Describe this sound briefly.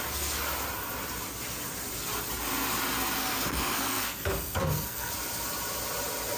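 Kitchen items being handled.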